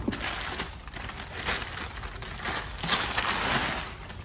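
A clear plastic bag crinkling and rustling as it is worked off a radio head unit, with a louder stretch about three seconds in.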